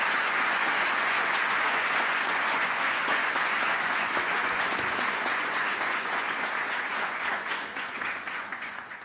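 Audience applauding, dense and steady, then fading out over the last two seconds.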